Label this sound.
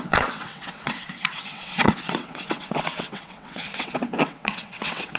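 packaging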